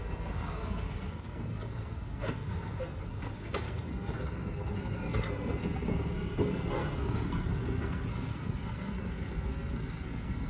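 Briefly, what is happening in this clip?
Diesel engines of crawler excavators and queued dump trucks running steadily, a low steady rumble, with scattered knocks and clatter of rock being dug and loaded.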